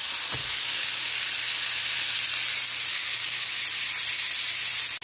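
Porterhouse steak searing in melted butter in a frying pan, a steady sizzling hiss. The sound cuts out for an instant about five seconds in.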